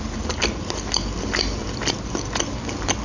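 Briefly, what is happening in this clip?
Close-miked chewing: short wet mouth clicks and smacks as food is chewed.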